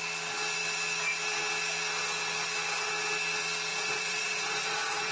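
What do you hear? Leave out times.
Vertical milling machine running steadily with an even motor hum.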